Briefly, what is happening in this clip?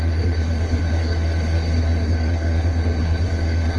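Diesel Mugunghwa-ho train idling at the platform.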